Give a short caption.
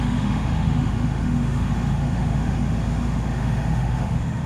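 Maruti Suzuki Baleno's reverse parking sensor beeping.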